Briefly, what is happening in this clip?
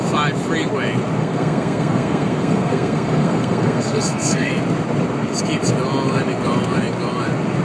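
Steady road and wind noise of a car driving at freeway speed, heard from inside the cabin.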